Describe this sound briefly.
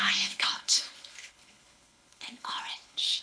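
Hands rummaging in a felt bag, with small wooden toys knocking and clacking against each other in short scattered clicks, and a few soft murmured or breathy voice sounds in between.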